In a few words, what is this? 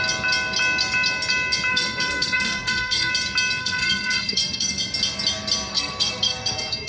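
crossing bell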